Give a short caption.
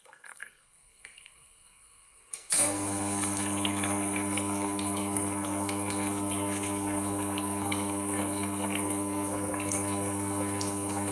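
Wega single-group heat-exchanger espresso machine's pump running with a steady hum, water hissing through.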